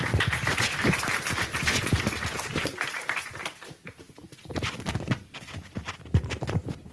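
Microphone handling noise: irregular knocks, bumps and rustling close on the microphone as it is passed between presenters, with rustling heaviest in the first three seconds.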